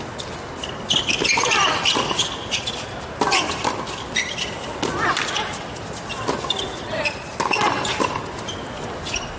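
Tennis ball struck back and forth in a doubles rally, with sharp racket hits about once a second and short vocal exclamations from the players.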